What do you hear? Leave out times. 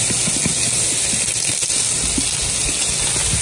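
Chicken and vegetables sizzling on a hot Blackstone steel flat-top griddle, a steady high hiss.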